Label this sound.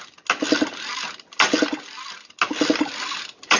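outboard motor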